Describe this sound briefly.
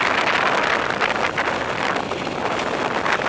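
Dirt bike engine running steadily while riding a rough trail, with wind buffeting the microphone and a few brief louder flares along the way.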